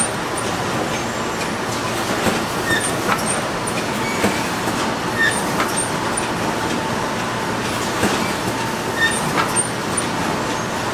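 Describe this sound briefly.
Ice cream bar production line running: a steady machine noise with a faint high hum and frequent irregular clicks and clatters from the conveyor that carries the frozen bars by their sticks.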